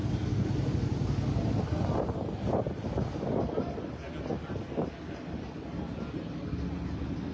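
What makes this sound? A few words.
engine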